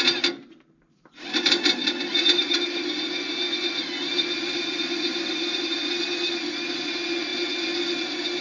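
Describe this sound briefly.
Cordless drill drilling a hole in the sawmill's ruler guide.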